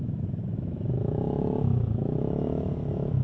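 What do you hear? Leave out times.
Several motorcycle engines idling and rolling at low speed close by.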